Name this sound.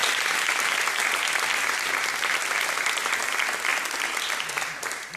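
audience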